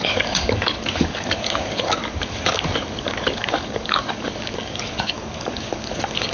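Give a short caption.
Close-up eating sounds: chewing and biting on chicken wings and noodles.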